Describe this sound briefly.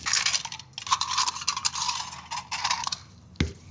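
Hand work with thin stainless steel foil and a metal spoon: shears cutting and crinkling the foil, and the spoon scraping and clinking against a glass bottle and cups, in irregular bursts with a few sharp clicks.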